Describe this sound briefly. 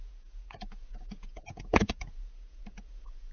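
Typing on a computer keyboard: irregular faint key clicks.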